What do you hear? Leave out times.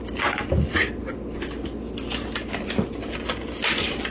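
Chef's knife scraping and knocking on a plastic cutting board while trimming raw fish fillets, in bursts of short scrapes with pauses between, over a faint steady hum.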